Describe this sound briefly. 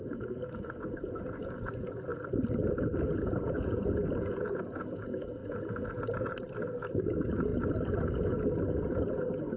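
Scuba divers breathing through their regulators underwater.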